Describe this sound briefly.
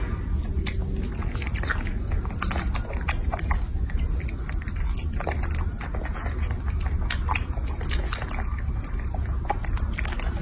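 Baby macaque sucking and chewing at the plastic spout of a snack pouch: many small wet smacking and clicking mouth sounds.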